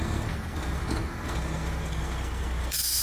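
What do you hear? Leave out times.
Semi truck's diesel engine running at low speed, heard from inside the cab.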